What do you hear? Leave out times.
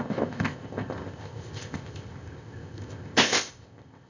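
Electric heat gun blowing steadily, warming the vinyl seat cover so it can be stretched over the contours.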